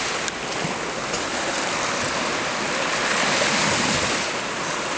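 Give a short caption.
Sea surf washing on a beach.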